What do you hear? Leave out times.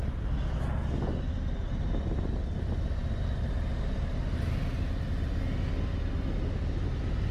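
Indian Thunderstroke 116 air-cooled V-twin of a Springfield Dark Horse cruiser running under way, its pitch rising and falling with the throttle.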